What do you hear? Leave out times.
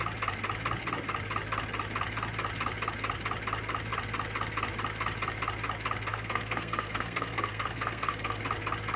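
Heavy diesel engine running steadily at constant speed, with a fast, regular chugging beat.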